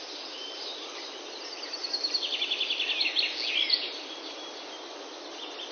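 Birds chirping over a steady hiss: short high whistles that fall in pitch, one every second or so, and a quick run of chirps about two and a half seconds in.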